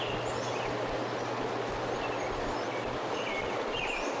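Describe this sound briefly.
A nature soundscape: small birds chirping in scattered bursts over a steady rushing sound of running water.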